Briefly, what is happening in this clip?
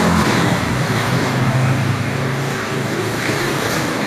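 Motor vehicle engine running steadily.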